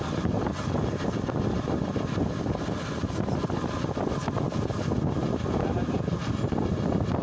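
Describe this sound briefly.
Steady engine and tyre noise heard from inside a moving vehicle driving on a wet road.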